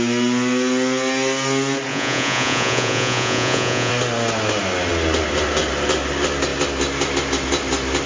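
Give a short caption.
Honda CR500 single-cylinder two-stroke engine, bored to 497 cc and running through an FMF Gnarly expansion pipe, on a chassis dyno.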